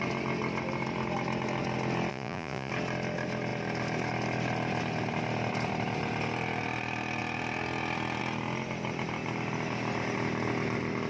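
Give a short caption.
Small vehicle engines running in road traffic, close and buzzing, the engine note shifting in pitch as the speed changes.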